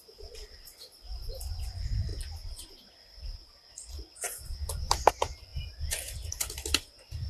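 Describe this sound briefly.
An insect droning steadily at one high pitch throughout.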